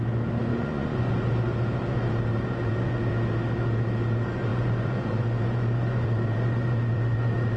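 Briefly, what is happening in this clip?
Robin DR400 light aircraft's piston engine and propeller running at full takeoff power, heard inside the cockpit as a loud, steady drone with a thin high tone on top.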